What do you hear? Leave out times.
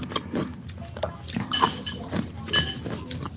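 Metal spoon clinking against a ceramic bowl of dipping sauce.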